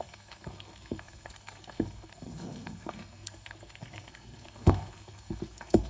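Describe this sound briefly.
Fish deep-frying in hot oil in a wok: a steady crackling sizzle, with a few sharp clicks of a metal slotted skimmer against the pan as the fish is turned and lifted out.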